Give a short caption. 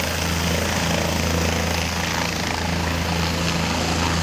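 Bell 206 helicopter's turboshaft engine and main rotor running, with a steady low throb from the blades, as it comes down from a low hover, lands and keeps running on the ground with the rotor turning.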